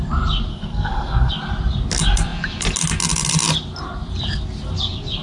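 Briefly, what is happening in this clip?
A small bird chirps over and over in the background.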